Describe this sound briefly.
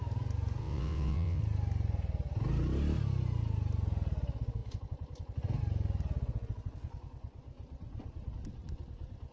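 Motorcycle engine running as the bike is ridden slowly over a rough dirt track, its pitch rising and falling again and again with the throttle.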